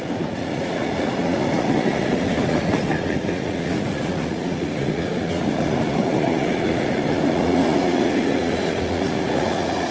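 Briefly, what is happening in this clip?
Long freight train of flat wagons loaded with steel sections passing close by.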